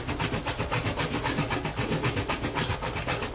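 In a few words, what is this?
soap grater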